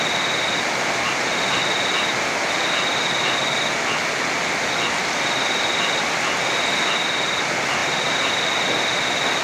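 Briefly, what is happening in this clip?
Heavy rain pouring steadily, with a river rushing beneath it. Over it runs a thin, high tone that keeps breaking off and starting again, with faint regular ticks.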